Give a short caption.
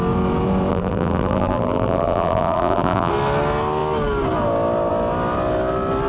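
Lexus LFA's 4.8-litre V10, heard from inside the cabin, revving up through a gear under acceleration.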